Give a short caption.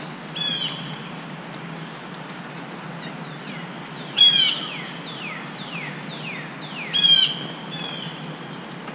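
Wild songbirds calling.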